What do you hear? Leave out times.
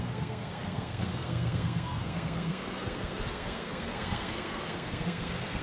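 Steady low rumble of road traffic mixed with general outdoor street noise.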